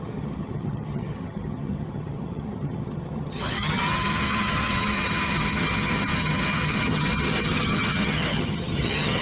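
Cordless drill/driver driving a pan head screw through a plastic solar cable entry plate into the trailer roof. The motor spins up about a third of the way in and runs steadily for about five seconds, then gives a second short burst near the end.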